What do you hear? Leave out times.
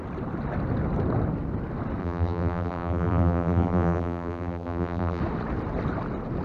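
Wind rumbling on the microphone over the wash of the sea, a steady noise that swells and eases.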